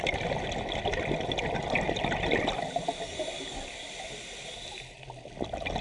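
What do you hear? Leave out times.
Scuba diver breathing through a regulator underwater.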